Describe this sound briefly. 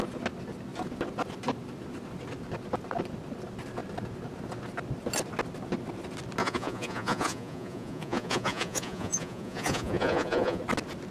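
Irregular metallic clinks, clicks and clatters of an old enamelled gas range's parts and hand tools being handled during repair work.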